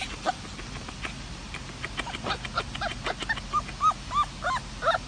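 Puppy whimpering in short, high, squeaky yips that come more and more often through the second half, with a few scattered clicks early on.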